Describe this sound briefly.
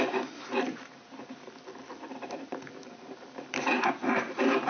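Hands rubbing and flexing a piece of glued leather, in irregular bursts of rustling and scraping with short quiet gaps between them.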